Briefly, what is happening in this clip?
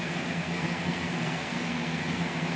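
Steady, unchanging machine hum with hiss: a low drone of several held tones, like a running fan or air-conditioning unit in a room.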